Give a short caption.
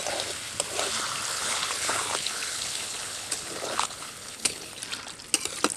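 Water being poured into a kadai of spiced elephant foot yam and potato pieces, a steady trickling pour, with a few sharp clicks. The water is added so the yam and potatoes can boil.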